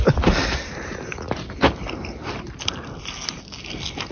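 A person biting and chewing a chewy piece of venison backstrap steak close to the microphone: a few sharp bites at the start, then faint chewing clicks.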